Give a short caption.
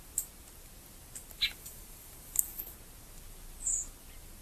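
Summer woodland ambience.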